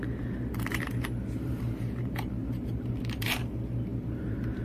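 Scattered light clicks and ticks of resin diamond-painting drills being pressed and nudged into place against a steel ruler, the loudest about three and a half seconds in, over a steady low hum.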